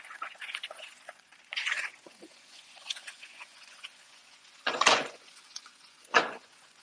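Metal spatula scraping and tapping on a stone-coated grill pan as pieces of millet dhokla are turned over while they fry, with faint crackling underneath. A short scrape about one and a half seconds in, then two louder knocks, one about five seconds in and one near the end.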